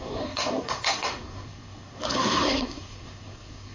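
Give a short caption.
A series of sharp metallic clicks and knocks as a foam cannon's plug is snapped into a pressure-washer gun's brass quick-connect coupling, pulled out again, and the parts are set down on a wooden table.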